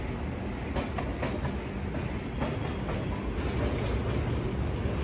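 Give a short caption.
Farakka Express LHB passenger coach running on the rails: a steady wheel rumble with sharp clicks of the wheels over rail joints, crossing a steel truss bridge.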